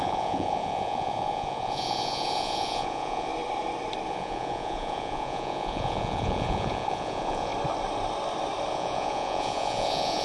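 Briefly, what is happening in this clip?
Scuba diver breathing through a regulator underwater: a short hiss on each inhalation alternates with a low bubbling rumble of exhaled bubbles, about four breaths over a steady muffled water noise.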